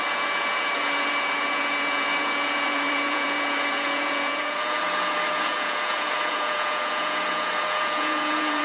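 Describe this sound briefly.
EveryGrow electric mill grinder running loud and steady with a motor whine while it grinds worm-feed ingredients poured into its hopper.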